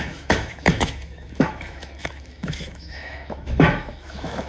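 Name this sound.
footsteps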